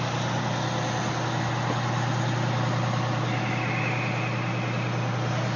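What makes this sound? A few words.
fire engine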